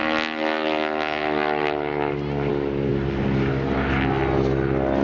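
Aerobatic biplane's piston engine and propeller running overhead, a steady engine note that wavers in pitch about midway as the plane manoeuvres.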